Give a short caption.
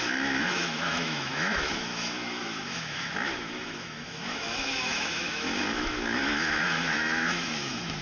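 Dirt bike engine heard from a camera mounted on the bike while riding a motocross track, revving up and down over and over, its pitch rising with each acceleration and dropping away off the throttle.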